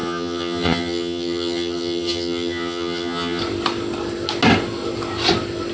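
A few light clicks and knocks from a silicone pastry brush and hands working in a small sauce bowl and over fish on a baking tray, the clearest knock a little past halfway; a low steady hum underneath.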